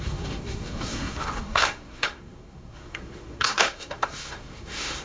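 A hard plastic screwdriver case being handled and turned over in the hands, giving a few light clicks and rubs, with a faint steady low hum underneath.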